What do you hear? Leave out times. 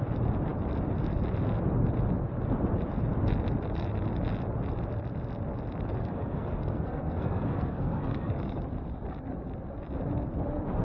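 Wind rushing over the microphone of a camera on a moving bicycle, a steady rumbling noise, with city road traffic mixed in.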